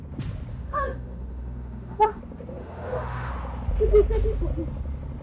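A motor vehicle passing: a steady low engine rumble, with a rush of noise that swells and fades around the middle and a heavier rumble just after. A few short voice sounds come in between.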